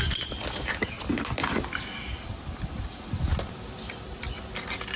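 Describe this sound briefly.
Metal parts of a scooter's CVT clutch clicking and clinking as they are taken apart by hand: the clutch nut, the clutch shoe unit coming off the rear pulley, and the coil spring.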